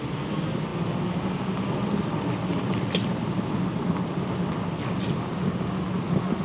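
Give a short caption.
Steady riding noise from an Aventon Adventure e-bike on the move, with a low hum that shifts slightly in pitch and a few sharp ticks.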